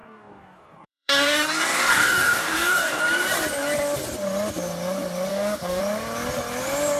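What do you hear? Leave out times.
A turbocharged 2JZ straight-six engine held high in the revs through a smoky burnout, tyres squealing.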